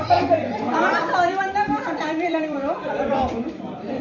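Performers' voices in lively spoken dialogue, with a brief low boom at the very start.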